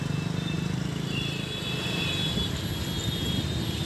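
Road traffic with a nearby vehicle engine running close by, a steady low rumble with a rapid pulse.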